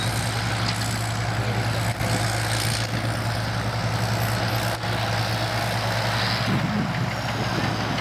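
Diesel engine of a vintage Caterpillar crawler tractor running steadily as it tows a loaded Caterpillar 435 scraper.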